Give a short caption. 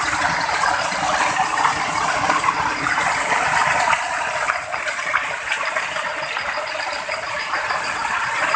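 A small waterfall and stream splashing and trickling steadily, with a crackly, spattering texture.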